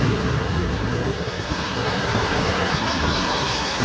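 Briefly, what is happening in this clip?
Small waves breaking and washing up on a sandy beach, with wind buffeting the microphone.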